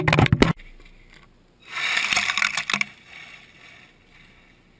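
Radio-controlled car tearing through loose gravel right at the camera: a rapid clatter of knocks over a low motor hum for about a second. After a short pause, a second hiss of sprayed gravel about two seconds in fades away as the car drives off.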